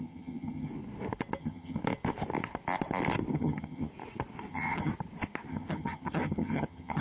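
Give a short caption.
Bicycle rattling over a bumpy surface.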